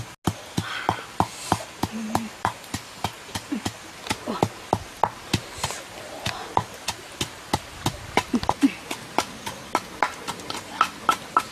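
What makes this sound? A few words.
mortar and pestle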